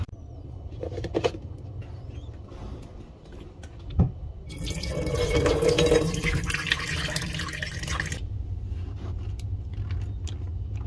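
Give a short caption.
A series of kitchen sounds.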